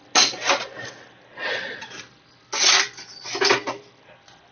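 A computer's DVD drive being ejected and the disc taken out: a series of sharp clicks and knocks, with a short rustling stretch in between.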